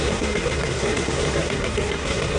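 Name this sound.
snowmobile engine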